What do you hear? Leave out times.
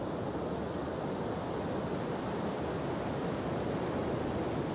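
Heavy sea surf.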